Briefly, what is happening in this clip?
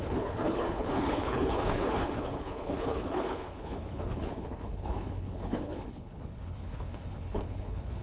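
Boss DXT V-plow blade scraping snow across pavement, pushed by a Chevy 3500HD pickup whose engine runs underneath as a steady low rumble. The rough scraping swells in long stretches and eases between them as the truck pushes and backs off.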